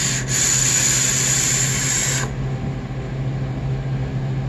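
Steady hiss of air drawn through a Juggerknot V2 dual-coil top-airflow RTA as a vape is taken, lasting about two and a half seconds with a brief break about half a second in. The tank is a little on the noisy side when drawn.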